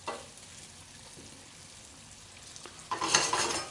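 Sliced onions sautéing in a frying pan on a gas burner, a low steady sizzle with a light tap of the wooden spatula just after the start. Near the end, a louder, brief rush as the pan is lifted and tossed and the onions slide across it.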